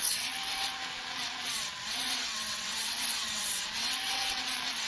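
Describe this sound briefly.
Electric angle grinder with a wire brush wheel running continuously, scouring rust off a rusty water pump housing. The motor's hum dips in pitch each time the brush is pressed into the metal and recovers as it eases off, over a steady scraping rasp.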